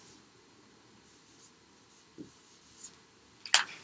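Dry-erase marker writing faintly on a whiteboard, with a short sharp click near the end.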